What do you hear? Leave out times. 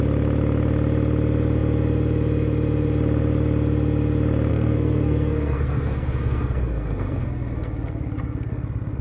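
Kawasaki W650's air-cooled parallel-twin engine running through a POSH W1 full aftermarket exhaust while riding.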